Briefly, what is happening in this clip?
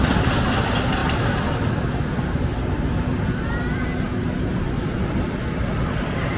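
Phoenix wooden roller coaster train running along its wooden track, with riders yelling.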